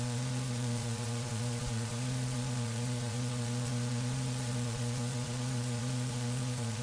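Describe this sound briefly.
Steady electrical mains hum with a low buzz and many even overtones, over a faint hiss of static, on the launch-control audio feed.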